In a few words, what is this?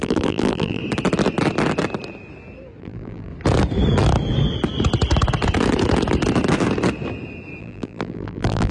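fireworks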